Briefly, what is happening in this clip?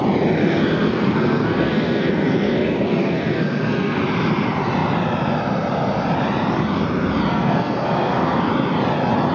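Gas burner flame burning with a loud, steady rushing noise, its tone sweeping up and down as the flame moves about.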